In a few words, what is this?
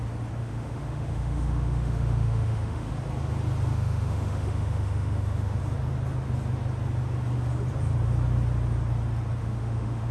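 vehicle engine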